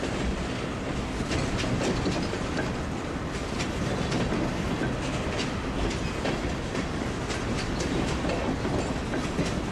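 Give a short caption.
Freight train of boxcars rolling past at a steady pace: a continuous rumble of steel wheels on rail, with many clicks as the wheels cross rail joints.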